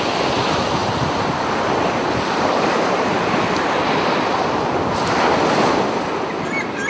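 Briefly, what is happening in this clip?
Sea surf breaking and washing up a sandy beach.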